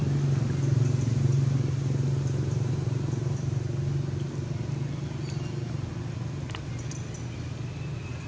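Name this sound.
engine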